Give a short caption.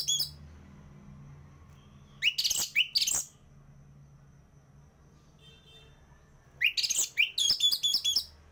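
Orange-headed thrush singing in three loud bursts of quick, high-pitched phrases, each opening with rising notes.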